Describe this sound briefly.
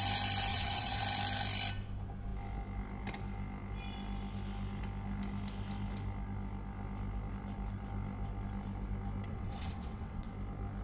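Electric chainsaw chain sharpener running with a steady hum.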